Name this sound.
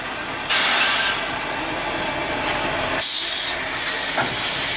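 steam locomotive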